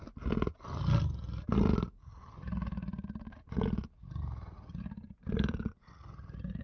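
A big cat growling: a string of short, rough growls, one after another with brief pauses between them.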